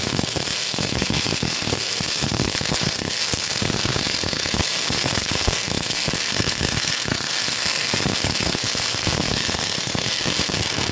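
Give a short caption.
MIG welding on thick steel plate with an OTC MIG welder.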